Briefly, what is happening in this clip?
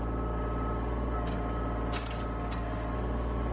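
Kubota tractor's diesel engine running steadily at idle.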